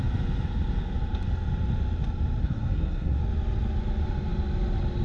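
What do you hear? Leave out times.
Motorcycle engine running at riding speed, with strong wind rumble on the microphone.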